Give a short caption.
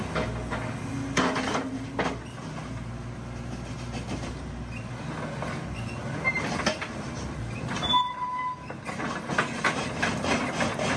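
Hitachi ZX130L-5B crawler excavator travelling on its steel tracks: the diesel engine runs under a continuous clanking of the track chains, with a few short squeaks.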